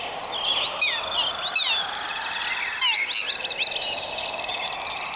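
Many small songbirds chirping and twittering in quick, overlapping calls over a steady background hiss.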